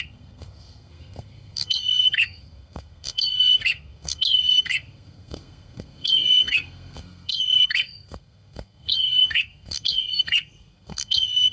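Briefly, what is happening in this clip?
Caged ashy tailorbird singing.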